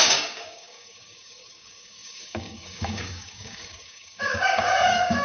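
A clay lid comes off an earthenware cooking pot with a short clatter. A ladle then knocks and stirs through cooked cauliflower and potatoes in the pot, ending in a louder scrape of a little over a second.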